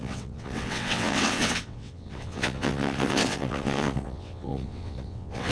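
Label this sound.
hand tools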